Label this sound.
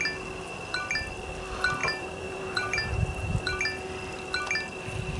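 chime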